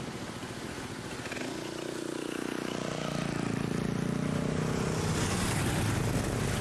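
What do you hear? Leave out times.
Motorcycle and city traffic running, with a steady road and engine noise.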